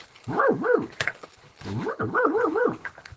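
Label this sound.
barking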